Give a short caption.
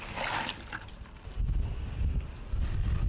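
Chocolate drink pouring in a thick stream from a plastic bag into a glass drink dispenser, splashing and frothing.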